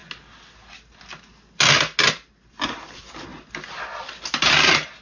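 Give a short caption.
Packing tape being pulled off a handheld tape gun dispenser and pressed onto a cardboard shipping box.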